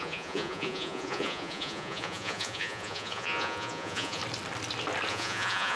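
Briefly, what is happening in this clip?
Small whole fish deep-frying in hot oil in a wok, a steady sizzle thick with fine crackles and pops.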